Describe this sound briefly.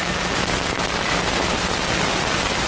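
Surface noise of a worn 1929 sound-film soundtrack: a steady hiss with a low hum and scattered crackles and clicks.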